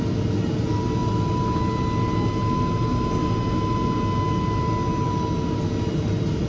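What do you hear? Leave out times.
Steady jet engine and airflow noise inside a Boeing 777's passenger cabin.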